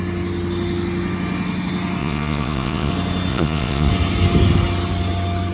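Ford 6.7 Power Stroke V8 diesel idling with a steady low hum. There is a sharp click about three seconds in and a few light knocks a second later.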